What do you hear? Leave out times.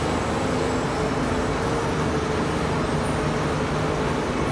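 Snack pellet (fryum) production machinery running steadily: a continuous mechanical din over a low motor hum.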